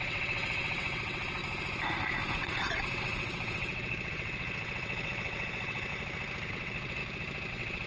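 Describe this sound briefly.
Wooden river boat's motor running steadily as it travels, a constant drone with a couple of brief louder knocks and splashes.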